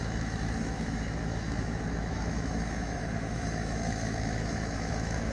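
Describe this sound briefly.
Rice combine harvester running steadily while it cuts rice: a constant, even engine drone with no change in pace.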